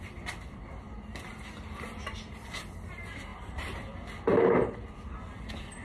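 A brief loud clatter of hard objects, lasting about half a second, some four and a half seconds in, among faint scattered knocks.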